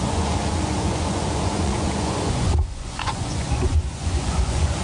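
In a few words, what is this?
wind noise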